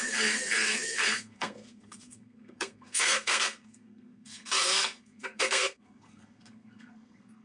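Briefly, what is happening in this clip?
Workshop assembly sounds: wooden strips knocking and clattering as they are handled.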